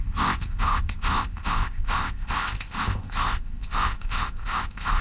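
Aerosol spray paint can hissing in quick short bursts, about four a second, as the nozzle is pressed and released again and again to lay a top coat a small area at a time.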